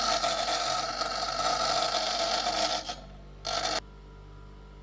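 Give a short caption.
Einhell bench grinder running as a steel punch is ground against the wheel.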